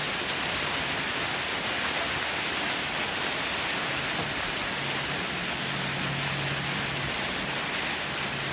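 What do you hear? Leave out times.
Steady, even hiss of rainforest background sound.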